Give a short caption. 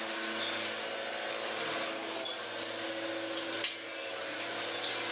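Electric hand mixer running steadily in a metal bowl.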